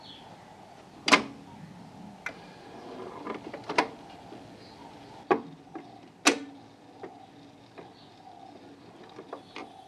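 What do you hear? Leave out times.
Sansui turntable being started: sharp, irregular clicks and clunks, a few of them louder with a short ring, as the tonearm moves and the stylus is set down on the spinning record, over a faint steady hum.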